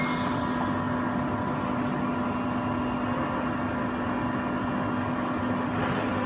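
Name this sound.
coordinate measuring machine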